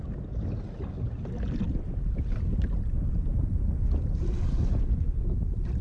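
Wind buffeting the microphone over the rush and slap of choppy sea against the hull of an outrigger boat under way, with a stronger splash about four and a half seconds in.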